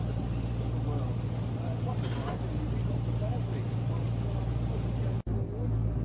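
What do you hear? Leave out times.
Steady low drone of a passenger boat's engine, with wind on the microphone.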